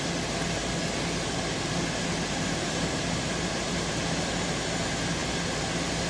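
Steady hiss of compressed air escaping from the Scania truck's burst air blow-gun line, heard inside the cab over the steady hum of the engine and road noise while driving. The truck's air system is leaking a lot of air.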